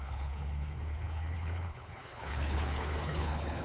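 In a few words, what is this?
semi truck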